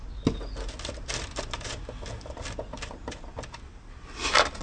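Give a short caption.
Light handling noise as screws are set by hand into a motorhome's plastic rear bumper panel.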